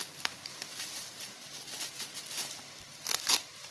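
Black bubble-wrap plastic mailer crinkling and crackling as it is cut with scissors and torn open by hand. Sharp crackles come at the start and in a cluster a little over three seconds in.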